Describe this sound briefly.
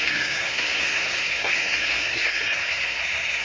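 Chicken pieces sizzling steadily as they brown in hot oil in a wok, with a metal spatula stirring and turning them and giving a few light ticks against the pan.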